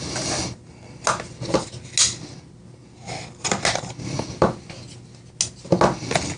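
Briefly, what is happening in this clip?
A small cardboard knife box being opened and its packaging handled: scattered sharp taps and clicks of cardboard flaps.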